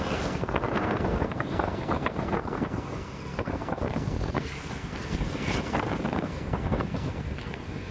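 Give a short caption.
Rushing wind buffeting a phone's microphone on a moving motorbike, a steady rough roar heaviest in the low end, with the bike's running rumble underneath.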